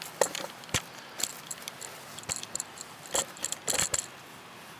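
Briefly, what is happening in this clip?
Handling noise.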